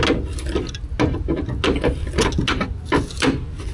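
A series of irregular sharp clicks and knocks, about a dozen in four seconds, over a steady low rumble.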